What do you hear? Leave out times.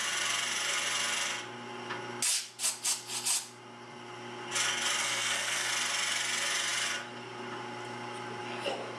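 Wood lathe running with a steady hum while a spinning wood pepper mill blank is worked, giving four long stretches of rasping tool-on-wood noise. Between them come three brief clusters of rapid sharp clicks.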